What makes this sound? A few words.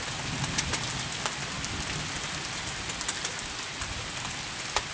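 thunderstorm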